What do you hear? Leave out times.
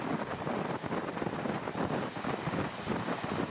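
Steam-hauled passenger train hauled by class 01 locomotive 01 202, running steadily and heard at an open coach window: wheels running on the rails, with wind rushing over the microphone.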